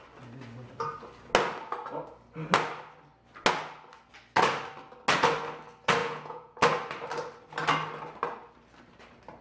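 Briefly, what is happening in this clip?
Hammer blows knocking the plastic body panels and their mounts off a 110cc Chinese quad's frame: a long run of irregular sharp knocks, each ringing briefly.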